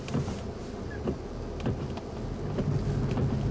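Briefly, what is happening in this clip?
Car driving on a snow-covered road, heard from inside the cabin.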